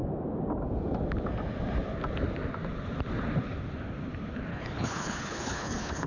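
Loud whitewater rapids rushing and churning around a kayak as it runs the drop, with water splashing on the helmet camera and scattered sharp clicks. A thin, high, steady whine joins the rush about four and a half seconds in and stops shortly before the end.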